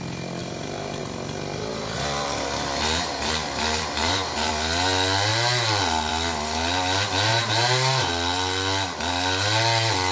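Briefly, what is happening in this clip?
Two-stroke chainsaw cutting into an oil palm trunk.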